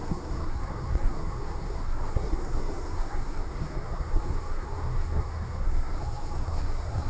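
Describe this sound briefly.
Cessna 172's engine and propeller running steadily at climb power, heard inside the cabin as a constant low drone.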